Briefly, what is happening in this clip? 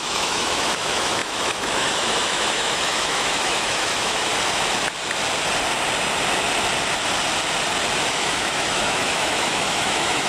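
Waterfall and creek cascades rushing steadily.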